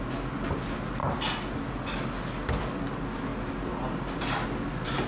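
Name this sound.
rolling pin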